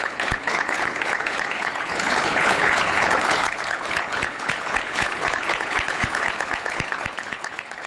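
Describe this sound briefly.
Audience applauding.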